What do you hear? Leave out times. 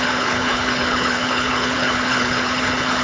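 NutriBullet personal blender running on apple chunks, blueberries and aloe vera juice.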